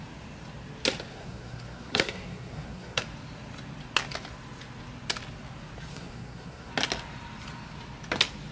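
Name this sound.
object handling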